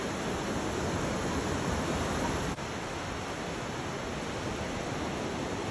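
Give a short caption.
Ocean surf.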